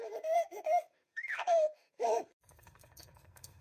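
A baby giggling in three short bursts, the middle one opening with a high squeal that slides down; then faint clicking noise.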